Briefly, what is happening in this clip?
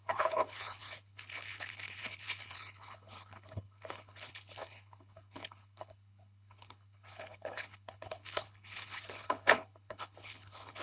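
Cardboard and paper packaging of a pair of true wireless earbuds being handled and opened: irregular rustling, tearing, scraping and sharp clicks as the box is turned over and its inner sleeve and plastic tray are slid out.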